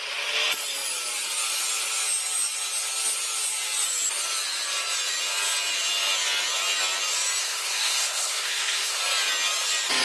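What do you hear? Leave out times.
Angle grinder with an abrasive disc grinding the edge of a steel cleaver blade: a steady, loud grinding hiss over the motor's whine. The pitch and tone change abruptly several times.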